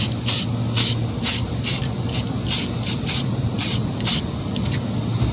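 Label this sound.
spray can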